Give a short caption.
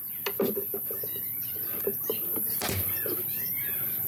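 Pneumatic brad nailer firing brads into pine boards.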